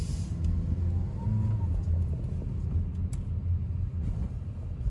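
Steady low rumble of a car being driven, heard from inside the cabin: engine and road noise with a few faint ticks.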